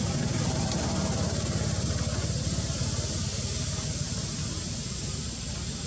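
A motor vehicle's engine running low and steady with a rapid low throb, gradually fading away.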